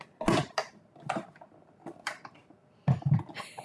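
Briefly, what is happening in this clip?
Plastic cutting plates and the fold-out platform of a Stampin' Cut & Emboss die-cutting machine being handled and set down: a string of separate sharp knocks and clicks, with paper rustling between them.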